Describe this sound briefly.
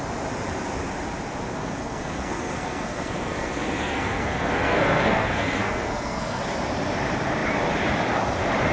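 Boeing 737-800's CFM56 jet engines heard from a distance as the airliner touches down and rolls out on the runway.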